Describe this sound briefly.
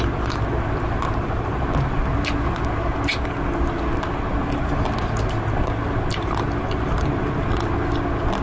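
Close-up chewing of basmati rice mixed with Milo, with many short sharp clicks of a metal spoon scraping and tapping against the bowl. These sound over a steady low rumble in the background.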